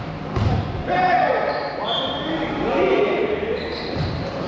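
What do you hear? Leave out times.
A volleyball being hit during a rally in a large gym hall.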